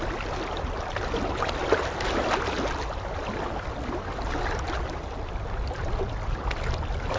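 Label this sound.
water lapping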